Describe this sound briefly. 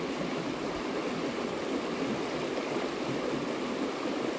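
A river's steady rushing flow of water.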